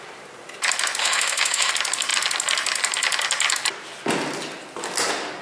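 E-bike rear freewheel on a hub motor, its pawls ticking rapidly while freewheeling, about a dozen clicks a second for about three seconds before it stops. A couple of louder knocks follow near the end.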